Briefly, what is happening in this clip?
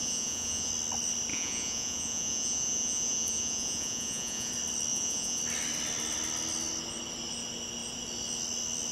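A chorus of crickets trilling steadily on a summer night, a continuous high-pitched sound that never breaks, with a faint steady low hum beneath it.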